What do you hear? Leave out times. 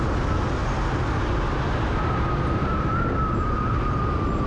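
Motorcycle ridden at road speed: engine running under steady wind and road noise, with highway traffic around it.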